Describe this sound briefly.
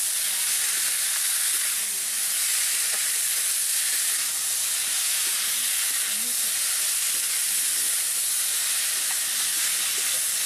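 Chopped pumpkin greens and vegetables sizzling in oil in a metal kadai as a spatula stirs them: a steady, loud hiss.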